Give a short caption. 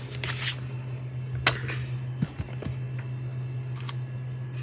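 Rustling handling noise as the camera is moved over a cluttered desk.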